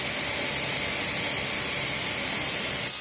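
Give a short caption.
Sliding panel saw starting up abruptly and running, its blade cutting corners off a square plywood board fed at an angle.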